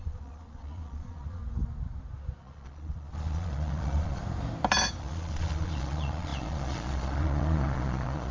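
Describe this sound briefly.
Outdoor wind rumbling on the microphone, with occasional knocks as wooden hive boxes are handled.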